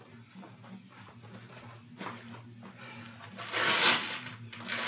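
Hook-and-loop (Velcro) closures of a plate carrier being ripped open: two loud tearing rips, each just under a second, starting about three and a half and four and a half seconds in, with a smaller rip a little earlier.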